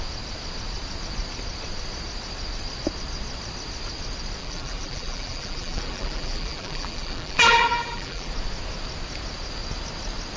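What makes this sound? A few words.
animal call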